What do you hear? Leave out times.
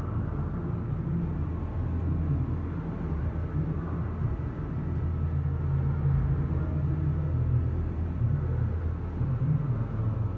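Steady low hum and rumble of a powered-up CNC lathe idling, its spindle not turning.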